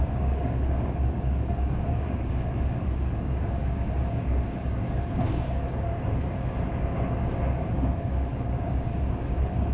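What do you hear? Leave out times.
Steady rumble of a moving passenger train heard from inside the carriage, with a steady hum over it and scattered clicks.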